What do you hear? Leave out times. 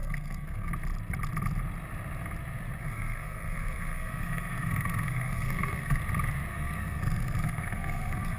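Steady rumble of a vehicle driving at road speed, engine and wind buffeting the exterior-mounted camera's microphone together, with a fluctuating low roar throughout.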